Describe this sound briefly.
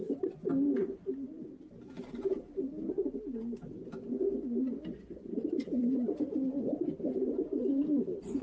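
Several pigeons cooing continuously in low, overlapping coos.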